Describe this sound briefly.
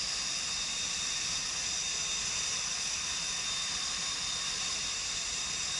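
Steady loud rush of the C-17 Globemaster III's four turbofan jet engines and the airstream past its open paratroop door.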